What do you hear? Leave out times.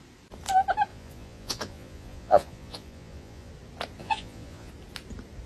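A cat making short mews and chirps in its sleep.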